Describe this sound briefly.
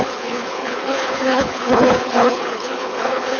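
A colony of honeybees buzzing around open hive frames.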